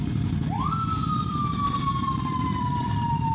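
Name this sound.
siren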